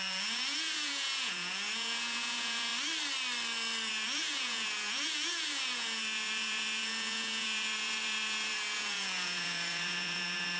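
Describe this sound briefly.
Small two-stroke glow-fuel engine of a nitro RC car: a few short pops.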